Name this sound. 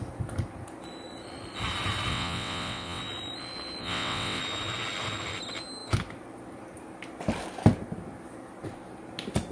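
ratchet wrench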